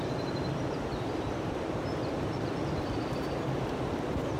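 River water flowing over a shallow, rocky riffle: a steady rushing noise, with a few faint, brief bird chirps above it.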